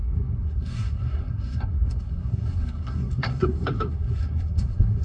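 Light metallic clicks and clinks as brake caliper bracket bolts are threaded in by hand, with a quick run of several clinks about three and a half seconds in, over a steady low hum.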